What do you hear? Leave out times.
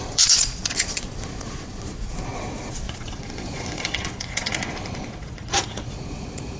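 Pliers clicking and scraping against a hose clamp and transmission cooler line.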